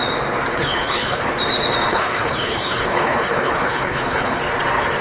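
Steady rushing outdoor background noise, with a small bird giving short high chirps several times in the first few seconds.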